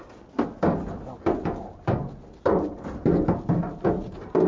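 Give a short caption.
A goat's hooves clattering and knocking on a metal wire crate and pickup tailgate as it climbs out and jumps down. It is a quick run of sharp knocks.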